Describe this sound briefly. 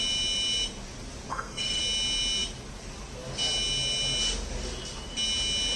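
Buzzer on an Arduino Nano eye-blink Morse code circuit, beeping for as long as the eye-blink sensor is held closed.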